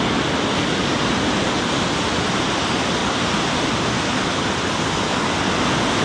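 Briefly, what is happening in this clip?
Ocean surf breaking on a sandy beach, a steady rushing wash with no distinct individual wave crashes.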